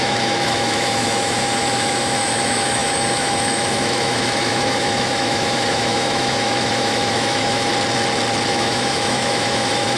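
Metal lathe running under power while a cutoff tool feeds into the spinning steel bar, squaring and undercutting a shoulder. The sound is a steady mechanical running noise with gear clatter and a steady whine.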